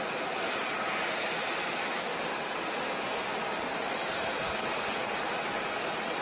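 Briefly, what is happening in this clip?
Jet airliner engines running at low taxi power: a steady rushing hiss with faint, steady whining tones over it.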